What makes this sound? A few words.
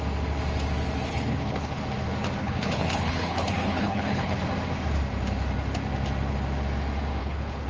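bus engine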